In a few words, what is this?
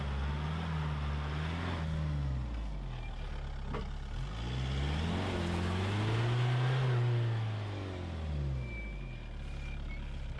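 car engine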